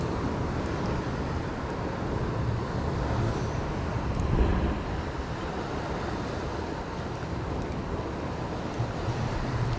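Steady low rumble of wind on the microphone, with one brief louder thump near the middle.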